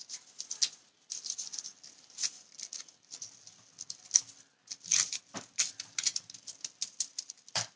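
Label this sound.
aluminium foil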